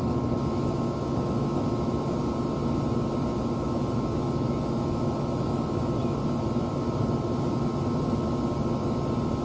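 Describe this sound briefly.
Outdoor air-conditioner condenser unit running: a steady hum with several held tones over a constant fan rush.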